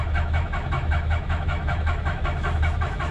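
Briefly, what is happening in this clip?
Scattered clicks and knocks in the cockpit.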